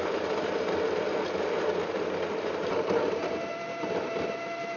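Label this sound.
coffee grinder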